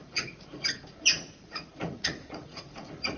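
Flaring pliers squeezed and turned in the end of a 12 mm PER pipe, giving a run of short squeaky clicks about two a second. The pipe end is being flared so that the fitting's insert can go in.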